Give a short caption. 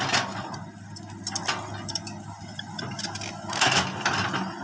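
Crawler excavator diesel engines running steadily, with a series of sharp clanks and knocks as the bucket digs into and lifts the earth.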